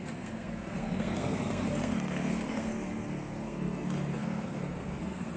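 A motor vehicle's engine running close by, swelling about a second in and then easing off, with a faint click shortly after the start.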